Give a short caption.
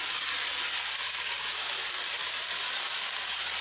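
Model trains running on the layout's track.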